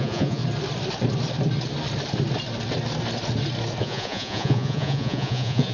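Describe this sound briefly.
Hooves of many cavalry horses moving past over gravel: a dense crunching clatter of overlapping hoof strikes. A low hum comes and goes underneath.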